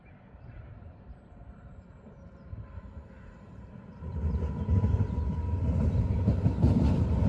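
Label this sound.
train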